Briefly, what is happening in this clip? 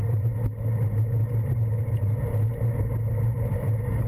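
Steady, loud low rumble of a bicycle riding over wet pavement: road vibration and wind noise picked up through a handlebar-mounted GoPro Hero 2 in its housing.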